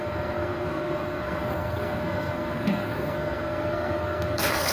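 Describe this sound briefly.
Gasless flux-core MIG weld on thin 1 mm steel hollow tube from a MultiPro MIG-MMA/TIG 160 AS-MZ inverter welder.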